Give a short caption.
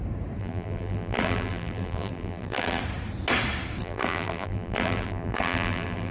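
Steel standoff spacers with bolts and nuts being set down one at a time on a workbench.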